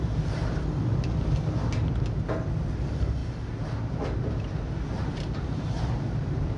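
Steady low road-and-wind rumble of a vehicle being driven, with a few faint ticks.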